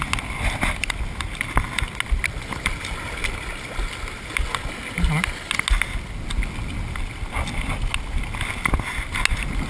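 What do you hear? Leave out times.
Kayak paddling: paddle blades dipping and splashing in the water, with sharp knocks at irregular intervals.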